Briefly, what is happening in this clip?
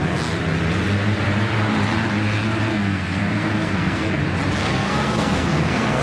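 Motocross bike engines revving hard, the pitch rising and falling over and over as the throttle opens and closes.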